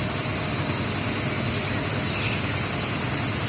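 Truck engine idling: a steady low rumble with a hiss over it.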